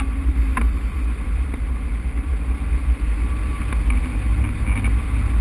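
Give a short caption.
Airflow rushing and buffeting over a glider-mounted camera's microphone in hang glider flight: a steady deep rumble, with a few faint ticks.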